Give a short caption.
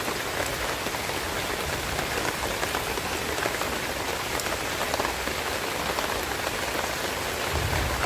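Heavy rain falling steadily on a banana plant's leaves and fruit, an even hiss of drops with no let-up.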